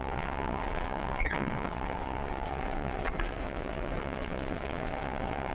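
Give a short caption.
Steady heavy rain.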